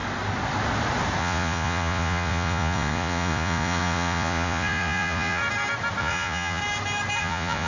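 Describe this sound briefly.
Heavy interstate traffic rushing by below, with car horns honking from passing drivers.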